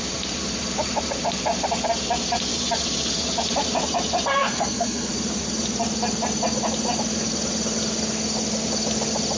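Chickens clucking: runs of short clucks in bursts every second or two, the loudest about four seconds in, trailing off in the last few seconds.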